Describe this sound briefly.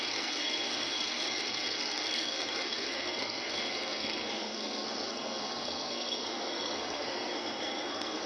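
Engine-room machinery of a chemical tanker running: a loud, steady din with constant high-pitched whines through it.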